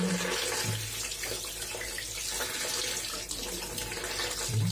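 Tap water running into a plastic basin of water in a sink, with splashing as raw fish are rubbed and rinsed by hand.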